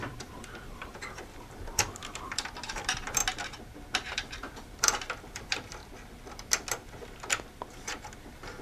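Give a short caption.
Small plastic-and-metal clicks and ticks as wire connectors are worked off the circuit-board pins of a Tektronix 468 oscilloscope. They come irregularly, some singly and some in short clusters.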